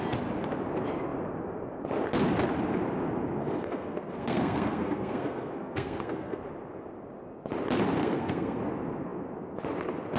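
Aerial fireworks launched from the ground and bursting overhead: a series of loud sharp bangs, roughly one every second or two and sometimes in quick pairs, each trailing off in a long echo between the surrounding apartment buildings.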